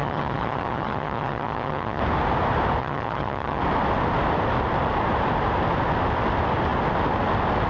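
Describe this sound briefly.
Cessna 172 in cruise flight: the propeller engine and rushing airflow give one loud, steady noise that does not change.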